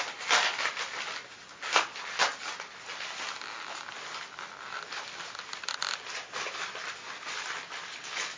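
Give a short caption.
Wrapping paper crinkling and tearing as a Jack Russell terrier puppy rips it off a rope toy, with a few sharp rips standing out among the rustling.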